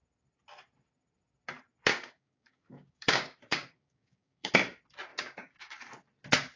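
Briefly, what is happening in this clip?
Screwdriver and hands working on a plastic laptop case.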